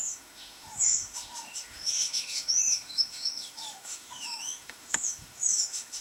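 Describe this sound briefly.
Small songbirds chirping: many short, high-pitched chirps in quick, irregular runs.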